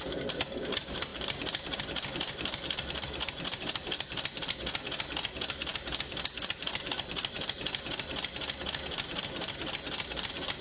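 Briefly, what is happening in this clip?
Benchtop mechanical power hammer, belt-driven by an electric motor, pounding a red-hot metal bar in a rapid, steady run of blows.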